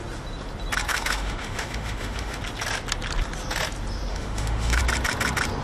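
Camera shutters clicking in three rapid bursts as a group poses for photographs, over a low steady outdoor rumble.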